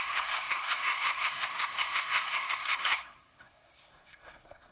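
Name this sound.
auger drill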